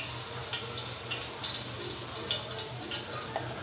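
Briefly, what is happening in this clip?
Diced vegetables, ham and chicken sizzling in a hot nonstick wok with a steady crackling hiss, while a wooden spatula stirs and scrapes through them.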